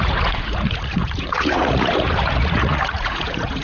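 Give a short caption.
A canoe under way.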